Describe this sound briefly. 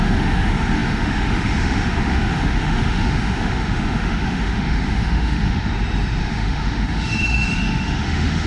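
City street noise heard while walking: a steady low rumble of traffic mixed with wind on the microphone.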